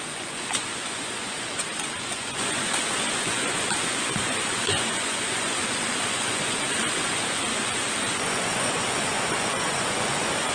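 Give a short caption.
Machete blows chopping into a green bamboo culm.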